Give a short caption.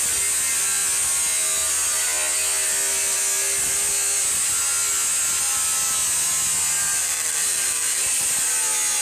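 Angle grinder with a cut-off wheel cutting through the sheet-metal floor pan above the fuel tank, its motor whine shifting in pitch as the wheel bites and is pressed into the cut.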